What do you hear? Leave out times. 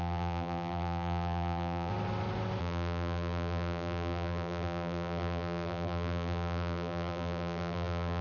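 Buckeye Dream Machine powered parachute's engine and propeller running steadily in flight.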